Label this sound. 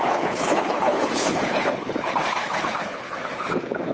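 train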